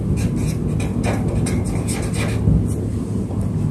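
Pen writing on paper: a run of faint, short scratching strokes as a word is written out by hand.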